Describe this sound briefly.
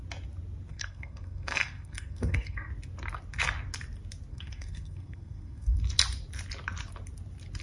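Hands squeezing and kneading soaked, mushy Palmolive soap bars in a tub of soapy water: wet squishes and crunches.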